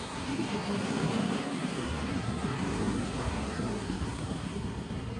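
Steady road noise: traffic on the bridge mixed with wind rushing past a moving bicycle, a little louder from about half a second in.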